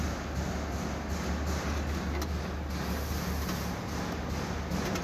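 Steady low electric hum of the air-conditioning unit for a Macy-Pan HP1501 hard hyperbaric chamber running, its water tank stirring, with scattered clicks and light knocks as its plastic lid is handled and closed.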